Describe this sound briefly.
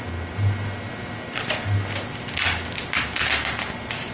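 Stiff broomcorn straw rustling and scraping as a broom is hand-stitched with a needle and twine, the twine pulled through the bound straw. The strokes come at irregular intervals.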